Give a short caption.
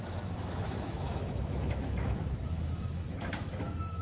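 Caterpillar hydraulic excavator's diesel engine running steadily while it digs, with a few sharp metallic clanks from the working machine.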